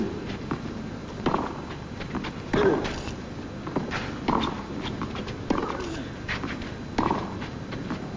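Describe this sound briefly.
A tennis rally on a clay court.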